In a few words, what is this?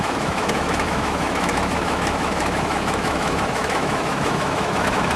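tractor engine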